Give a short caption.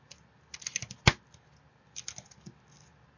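Plastic toy building bricks being pressed and snapped together by hand: irregular sharp clicks and small clatters, with a few louder snaps.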